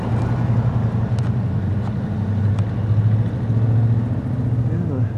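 A motor vehicle's engine running steadily with a low hum, and a few faint clicks over it.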